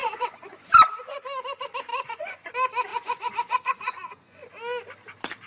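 A toddler laughing in quick, rhythmic giggles, several a second, that die away near the end, with a single sharp knock about half a second in.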